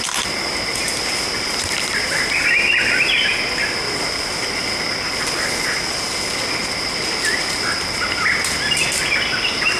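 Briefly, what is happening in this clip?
Rainforest ambience: a steady high-pitched drone with scattered short bird chirps and a few sharp clicks.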